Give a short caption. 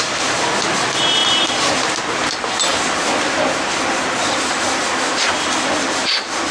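Small metal engine parts being handled in an open motorcycle crankcase: light clicks and taps.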